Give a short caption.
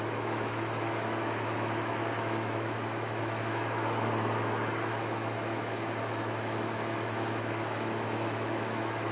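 Claas Mercator 75 combine harvester running steadily: a constant low engine hum under an even mechanical noise.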